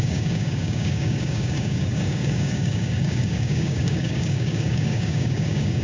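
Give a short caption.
Jet airliner cabin noise: the steady roar of the engines and the airflow past the fuselage, heard from a window seat, deep and even, with faint steady tones above it.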